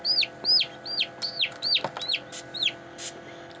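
Hatching chick peeping from its pipped egg in an incubator: a run of about eight short, high peeps, roughly two a second, each rising then falling in pitch.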